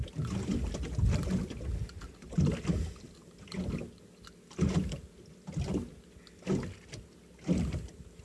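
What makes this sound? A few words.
boat hull waves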